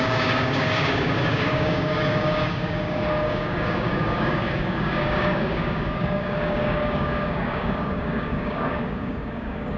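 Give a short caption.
Boeing 777-300ER's twin GE90-115B turbofans at climb power just after takeoff, passing overhead.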